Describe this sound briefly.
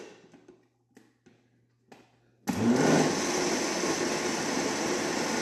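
A few knocks.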